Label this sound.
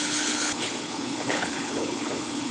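metal shaper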